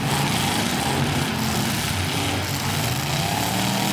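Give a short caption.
Several demolition derby cars' engines revving hard together, their pitch rising and falling over and over as the cars push and ram one another.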